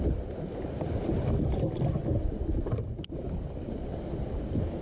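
Wind buffeting the microphone in gusts, an uneven low rumble, with a single sharp click about three seconds in.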